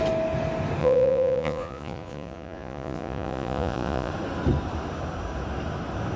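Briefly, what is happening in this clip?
Inside a New York City subway car.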